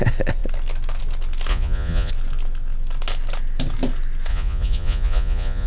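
Silver foil wrapper of a trading-card pack crinkling and tearing as it is peeled open by hand, in scattered small crackles, with a steady low hum underneath.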